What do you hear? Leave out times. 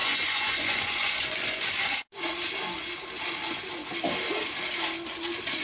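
A bundle of thin sticks whisked briskly inside a clay pot, giving a rapid, continuous rattling scrape against the pot.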